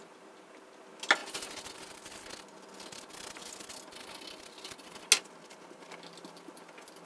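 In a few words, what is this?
toothbrush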